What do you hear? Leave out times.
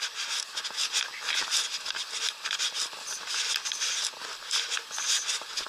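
Steady rush of fast-flowing river water over shallows.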